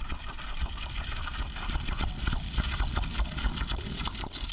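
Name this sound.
coffee sipping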